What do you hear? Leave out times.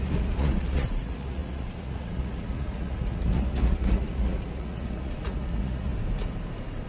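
Car driving slowly, heard from inside the cabin.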